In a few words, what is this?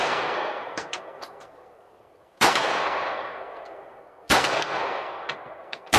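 pistol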